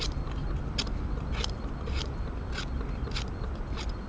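The spine of a Helle Eggen knife scraping in short, repeated strokes, a little under two a second.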